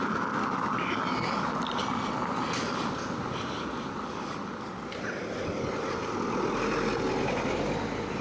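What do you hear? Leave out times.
Steady rushing noise of moving along a paved street: wind on the microphone mixed with tyre rumble over paving stones.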